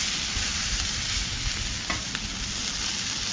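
Sausage and potatoes sizzling steadily on a Blackstone flat-top griddle, stirred with a metal spatula scraping the steel cooktop, with a couple of light spatula clicks about halfway through.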